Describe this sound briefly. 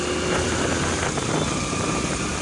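Road and wind noise from a moving motorcycle in traffic.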